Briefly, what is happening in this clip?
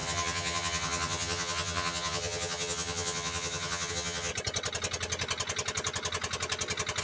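Small engine of a motorized outrigger boat (bangka) running steadily under way, with a rapid, even beat.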